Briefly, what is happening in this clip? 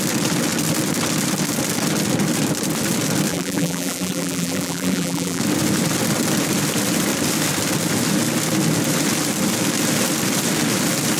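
Heavy rain falling on a moving car and its windscreen, mixed with the steady hiss and rumble of tyres on a wet road, heard from inside the cabin.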